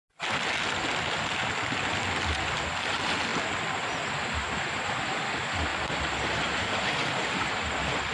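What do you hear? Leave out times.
Steady rushing of water, with a few light handling clicks from a plastic bottle and a backpack.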